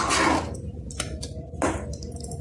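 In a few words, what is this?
spatula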